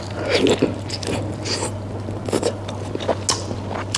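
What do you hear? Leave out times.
Close-up eating of braised duck head: chewing with irregular sharp crunches and clicks as the skin, cartilage and small bones are bitten.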